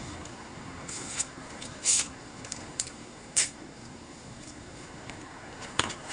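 Wooden disposable chopsticks being handled and set down on a plastic bento tray: a few brief rustles and sharp clicks, the loudest about two and three and a half seconds in, and two light clicks near the end.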